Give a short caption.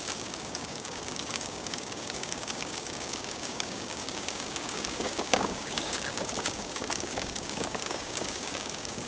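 Steady crackling patter of falling snow.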